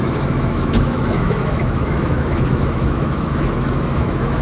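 Ford TW-series tractor's diesel engine running steadily under load while mowing hay, heard from inside the cab. There is a single sharp click about a second in.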